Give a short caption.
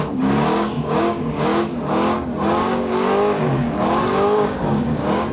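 Drift car's engine heard from inside the cabin, its pitch rising and falling over and over as the driver works the throttle through a drift.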